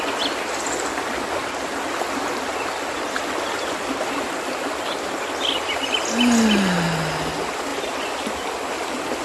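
Steady rush of stream water flowing around a bather. About six and a half seconds in, a single hummed note slides downward for about a second.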